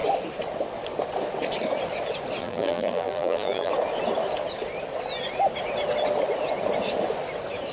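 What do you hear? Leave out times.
Small birds chirping repeatedly, short high calls often in quick pairs, over a steady background noise. Scattered wet splashes and slaps come from African elephant calves wallowing in mud and water.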